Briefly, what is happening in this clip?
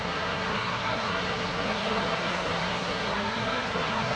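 Vehicle engine running steadily as it drives along.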